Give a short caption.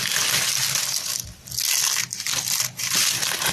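Thin shavings of bar soap crunching and crackling as a hand squeezes and crushes them by the fistful.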